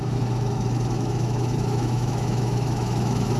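Benchtop drill press running with a steady hum while its spade bit is fed down, boring into a wooden board.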